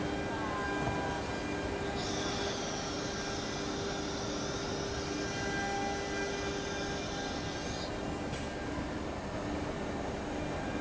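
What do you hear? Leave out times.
CNC wood router with a linear automatic tool changer at work: steady machine noise.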